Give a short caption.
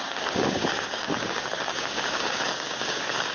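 Rain falling steadily, a dense even hiss with no voices.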